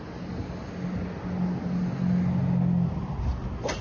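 A low motor hum on two steady pitches, loudest from about a second to three seconds in, then stopping. A single sharp click comes near the end.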